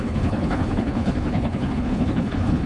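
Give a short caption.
Model Schools Class steam locomotive running along the track close by: a steady rumble of wheels and mechanism with a rapid, fine clatter.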